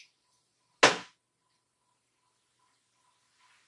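A single short squirt from the pump of a Fenty Beauty liquid-foundation bottle, dispensing a pump of foundation onto a hand about a second in, with a faint click just before it.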